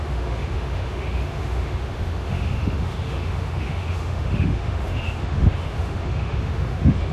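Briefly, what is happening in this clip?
Small songbirds chirping in short, repeated calls, over a steady low rumble.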